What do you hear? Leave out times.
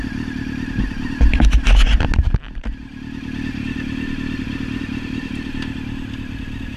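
Sports motorcycle engine running at a steady, unchanging note.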